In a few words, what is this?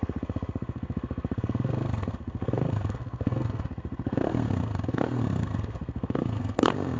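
motorcycle engine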